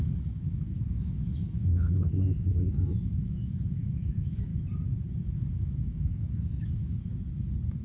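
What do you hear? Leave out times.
Steady high-pitched insect chorus over a low rumble, with a few faint bird calls.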